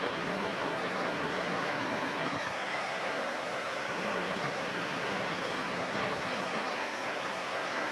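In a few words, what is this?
river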